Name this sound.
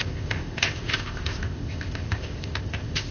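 laptop case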